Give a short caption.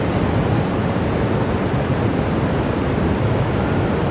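Steady rushing noise of the Dassam waterfall's water, even and unchanging throughout.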